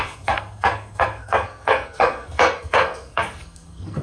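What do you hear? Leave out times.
Knife chopping food on a cutting board.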